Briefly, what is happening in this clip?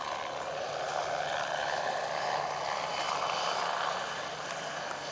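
MBB Bo 105 helicopter flying past: the rush of its rotor and twin turboshaft engines, with a faint steady high whine.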